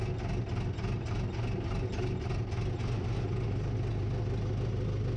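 Case 550G bulldozer's diesel engine running steadily, heard from the operator's seat, with a strong low hum.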